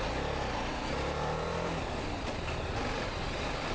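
TVS Apache RR 310's single-cylinder engine running on the move, over a heavy steady rush of noise, with a brief rise in the engine note about a second in.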